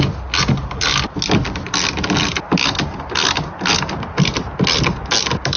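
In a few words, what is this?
ratchet wrench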